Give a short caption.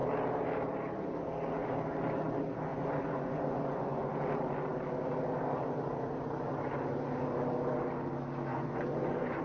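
Propeller-driven aircraft engines droning continuously in flight, their pitch wavering and sliding as the planes manoeuvre.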